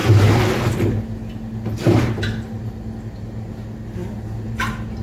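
Kitchen handling noise from pots and utensils: a rustling rush for about a second, then a single sharp knock about two seconds in and a couple of light clicks later.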